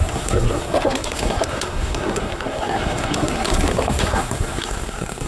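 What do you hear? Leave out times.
Mountain bike ridden over a rough trail: steady tyre rumble with scattered clicks and rattles from the bike.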